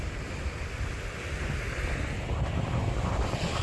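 Wind rumbling on the microphone over the steady wash of ocean surf.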